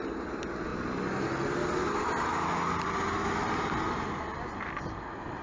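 2018 Nova Bus LFS diesel transit bus pulling away from the stop. Its engine noise swells to a peak about three seconds in and then fades as it drives off, with a thin high whine over it.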